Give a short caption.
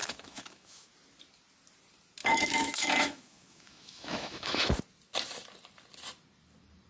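Plastic wrapper of an instant ramen packet crinkling, rustling and tearing as it is handled and the dry noodle block is pulled out.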